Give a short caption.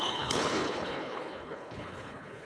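Tennis rally in a large hall.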